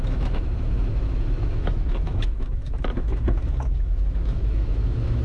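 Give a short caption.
A 4x4's engine and drivetrain droning steadily at a slow trail pace, heard from inside the cab, with frequent knocks and rattles as it rolls over ruts and rocks on a dirt track.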